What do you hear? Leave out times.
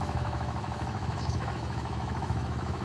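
A motor engine idling steadily, a low even hum.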